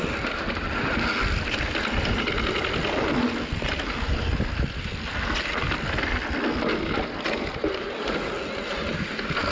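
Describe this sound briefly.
Mountain bike ridden fast down a dirt singletrack: tyres rumbling on the trail under wind buffeting the microphone, with frequent knocks and rattles from the bike over bumps.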